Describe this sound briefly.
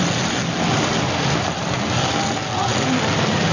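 Full-size demolition derby cars' engines running and revving together in a continuous din.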